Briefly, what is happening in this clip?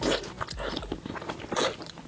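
Close-miked mouth sounds of eating a whole braised pork large intestine: biting, sucking and wet chewing, with irregular smacks and clicks.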